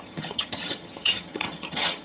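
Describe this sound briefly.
Close-up eating sounds of a man eating curry and rice by hand: a steady run of wet mouth clicks and lip smacks as he chews, with one sharper click late on the loudest.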